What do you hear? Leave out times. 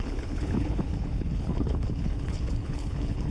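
Kona Process 153 mountain bike riding down a rough dirt and stone trail: tyres crunching over the ground with frequent clicks and rattles from the bike, under loud wind rumble on the action camera's microphone.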